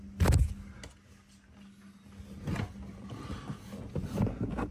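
Handling of a car's floor carpet and felt underlay: a loud knock about half a second in, then quieter rustling and a few light taps.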